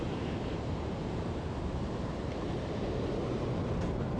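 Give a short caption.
Sea surf washing over shore rocks, with wind buffeting the microphone.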